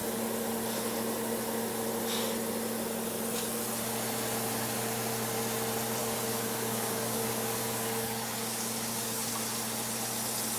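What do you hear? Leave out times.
Kitchen range hood exhaust fan running steadily: an even hum with an airy hiss.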